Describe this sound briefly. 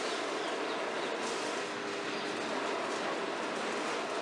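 KMC 400 high-reach demolition excavator, built on a Hitachi 350, working: engine and hydraulics run under load as the long boom moves, giving a steady, dense mechanical clatter with faint whining tones underneath.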